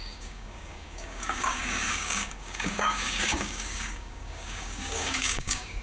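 Metal parts of a stainless steel dish rack scraping and clinking as they are handled and fitted together, with a sharp click about five and a half seconds in.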